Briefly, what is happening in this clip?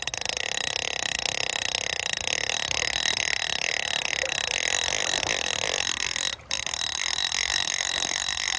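Fly reel's click-and-pawl drag buzzing steadily as line is pulled off the spool, its pitch wavering with the spool's speed.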